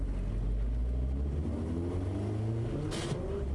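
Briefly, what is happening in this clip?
S1 Lotus Elise engine heard from the open cockpit, accelerating hard through the gears.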